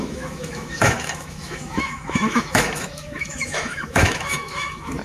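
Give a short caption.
Cleaver chopping frogs into pieces on a thick wooden chopping block.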